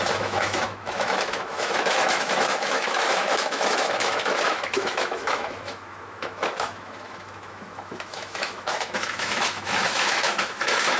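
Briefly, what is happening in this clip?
Small kraft paper bags crinkling and rustling as their tops are folded down, with irregular crackles and clicks.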